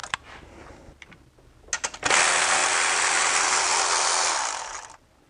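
Milwaukee cordless ratchet running for about three seconds as it spins out a bolt on the engine's coolant pipe, then stopping, with a few light metallic clicks of the tool and socket on the bolt before it starts.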